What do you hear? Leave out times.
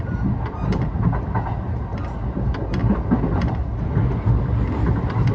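Running noise inside a Kintetsu 1620 series electric train at speed: a steady low rumble with frequent sharp clicks of the wheels over rail joints.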